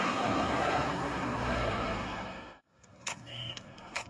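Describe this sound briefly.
Road traffic.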